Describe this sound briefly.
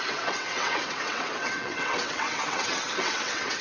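Railroad tank cars rolling past at close range: steel wheels clicking over the rail joints under a steady rolling rumble, with a thin steady high-pitched tone over it.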